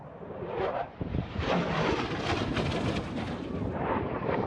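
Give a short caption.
F-16 fighter jets flying past overhead in two passes.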